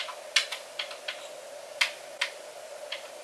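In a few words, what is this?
phone tapping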